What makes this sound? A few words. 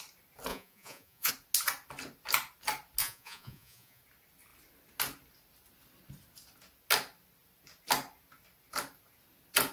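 slime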